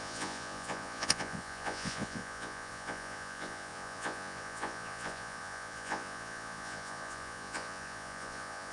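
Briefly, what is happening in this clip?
Three-toed woodpecker pecking at a tree trunk.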